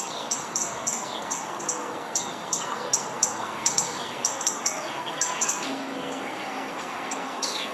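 Bird chirping repeatedly in short, high chirps, a few a second, over steady background noise.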